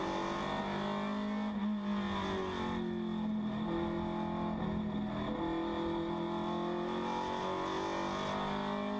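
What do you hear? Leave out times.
Alfa Romeo Alfasud TI Trofeo's 1.3-litre Autodelta four-cylinder boxer engine, heard from inside the cabin while racing uphill. The revs repeatedly climb and fall as the car accelerates, shifts gears and slows for bends.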